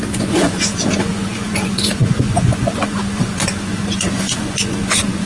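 Scattered faint clicks and taps of skincare bottles and tubs being picked up and put down, with a few sharper clicks in the second half, over a faint steady hum.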